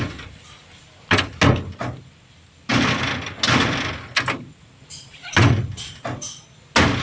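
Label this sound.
knocking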